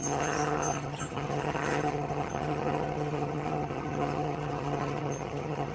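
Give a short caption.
Amtrak Southwest Chief passenger train heard from inside the coach while running.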